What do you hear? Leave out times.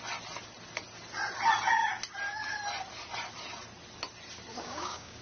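Spoon stirring and scraping through a pan of thick, bubbling coconut milk and sugar syrup (latik), with irregular clicks of the spoon against the aluminium pan and a soft sizzle of the boiling syrup.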